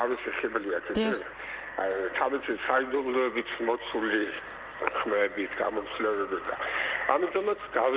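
Speech throughout, dialogue from a film excerpt, with the sound cut off above the middle range. A short click about a second in.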